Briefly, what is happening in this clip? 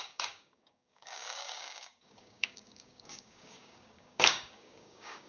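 Cordless electric ratchet running in three short bursts, undoing the bolts of an engine's upper coolant neck.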